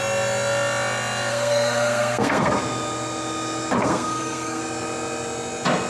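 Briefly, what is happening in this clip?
Designed effects for powered armour assembling around a body.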